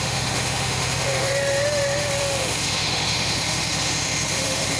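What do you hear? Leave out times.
Homemade bandsaw sawmill running steadily as teak logs are fed through its blade.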